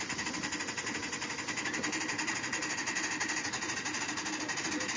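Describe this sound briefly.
Ride-on live-steam miniature locomotive running along the track, a steady mix of steam, exhaust and wheels on rail.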